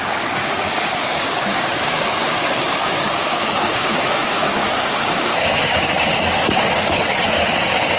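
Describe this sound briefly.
Mountain stream running over granite slabs and rocks, a steady rush of water with splashing trickles.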